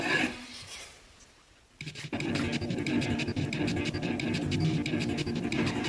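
Plastic scraper card dragged through ink across a screen-printing mesh, a scratchy scraping made of many fine strokes. It starts about one and a half seconds in, after a short near-silent gap.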